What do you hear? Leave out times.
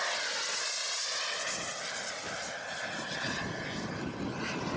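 Yellow Predator radio-controlled model jet flying a pass overhead.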